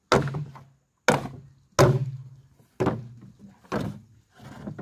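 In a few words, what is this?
machete chopping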